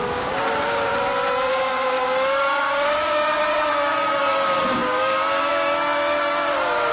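The quadcopter's four DYS BE1806 brushless motors spinning 5045 propellers: a steady buzzing whine whose pitch rises and sags with throttle, with a short dip at the start and another about five seconds in.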